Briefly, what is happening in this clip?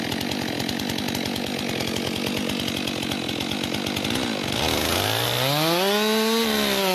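Stihl MS 400 C two-stroke chainsaw at full throttle cutting through a log, its engine pitch wavering as the chain loads up in the wood.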